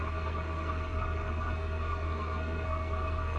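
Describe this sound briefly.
John Deere 1025R compact tractor's three-cylinder diesel engine running steadily under load while driving the front snow blower through heavy wet snow. The low engine drone carries a steady higher whine above it.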